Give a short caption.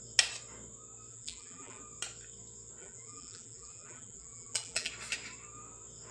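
Crickets chirring steadily in the background, with a few sharp clicks and clinks over it.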